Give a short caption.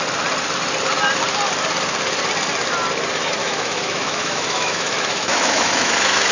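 A gas-engine inflator fan runs steadily, blowing air into a hot-air balloon envelope during cold inflation, with voices in the background.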